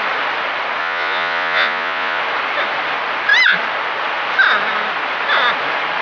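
North American porcupines calling: five short, wavering whines that rise and fall in pitch, about one a second from one and a half seconds in, the loudest about three and a half seconds in, over a steady hiss.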